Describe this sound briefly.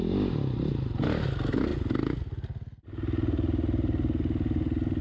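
KTM EXC four-stroke single-cylinder enduro bike engine running as the bike is ridden along a dirt trail, its pitch rising and falling with the throttle.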